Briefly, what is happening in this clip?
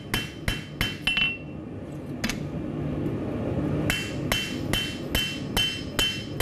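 Hand hammer striking a red-hot knife blade on a steel anvil to flatten it.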